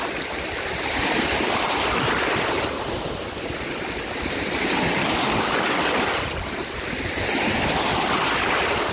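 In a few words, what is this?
water waves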